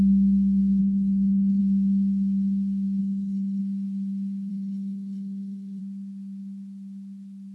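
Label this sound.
musical tone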